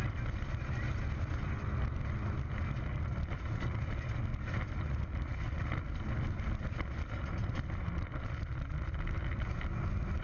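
Peugeot 206 XS rally car's engine running at speed on a gravel stage, heard from inside the cabin, with a constant rumble of tyres on gravel and frequent clicks of stones striking the car.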